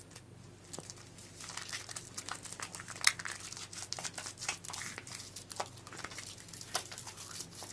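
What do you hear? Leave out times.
Hands massaging shampoo lather close to the microphone: faint, irregular crackling and squishing of foam.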